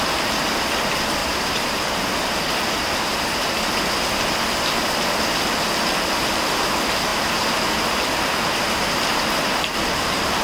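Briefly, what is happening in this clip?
Heavy rain pouring steadily onto garden foliage and a wet dirt path, an even unbroken hiss.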